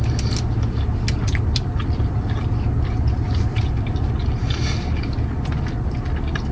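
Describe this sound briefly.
A person chewing a mouthful of sushi roll, with many small wet mouth clicks, over a steady low rumble inside a car.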